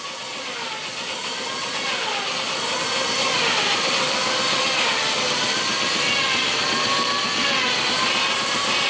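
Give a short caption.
Large bandsaw cutting along a curve through a thick block of yellow cedar, the blade and motor running steadily.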